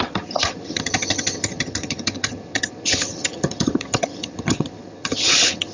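Computer keyboard typing: a run of quick key clicks with short pauses, and a brief hiss a little after four and a half seconds in.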